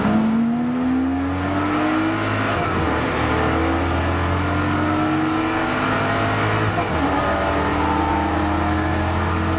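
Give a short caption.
Onboard sound of a Camaro race car's V8 at racing speed.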